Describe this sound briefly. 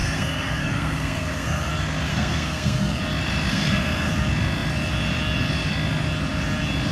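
Diesel engines of heavy construction equipment, an excavator and a backhoe loader, running steadily.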